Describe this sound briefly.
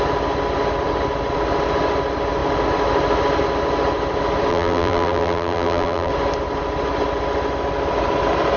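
Milling machine cutting metal: the spindle turns at about 800 rpm and the cutter takes a deep cut, giving a steady, loud grinding whine with a constant pitch over the machine's hum.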